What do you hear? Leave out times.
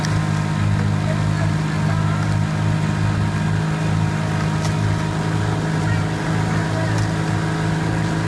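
Outboard motor of an aluminium coaching launch running steadily, heard from aboard the launch.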